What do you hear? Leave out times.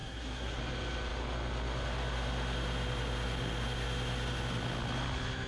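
Align T-Rex 700E electric RC helicopter in flight, heard from a camera mounted on its side: a steady whine from the electric motor and drive over the rotor blades and wind rush on the microphone.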